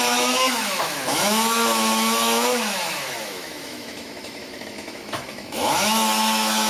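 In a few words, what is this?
chainsaw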